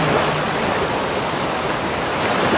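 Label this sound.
ocean waves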